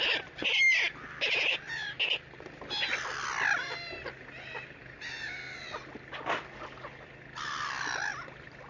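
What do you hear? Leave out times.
Waterbirds calling.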